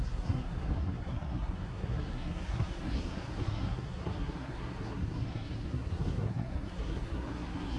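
Wind buffeting the camera's microphone in a deep, steady rumble, over the wash of surf. A few faint high chirps come through now and then.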